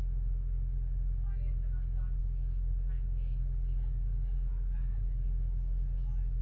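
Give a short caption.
Steady low rumble of a double-decker bus running, heard from inside on the upper deck.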